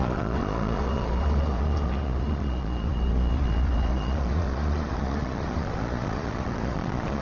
Embassy of the Russian Federation - "Stop Putin, Stop the War!"
England, United Kingdom